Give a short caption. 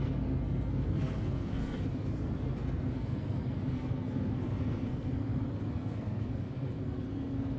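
Riding inside a moving bus: the engine and drivetrain run with a deep rumble over road noise.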